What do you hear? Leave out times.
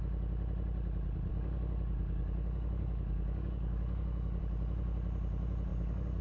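Yamaha R1 inline-four engine through a Graves aftermarket exhaust, slowing for a stop with its pitch swinging down and up several times.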